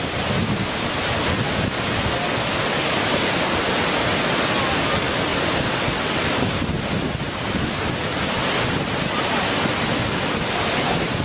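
Waterfall cascading over rock ledges: a steady, dense rush of falling water.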